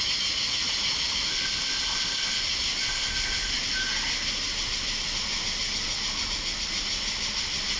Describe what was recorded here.
Bird sounds, Cicadas cry, In the woods, Zoom H2n MS+XY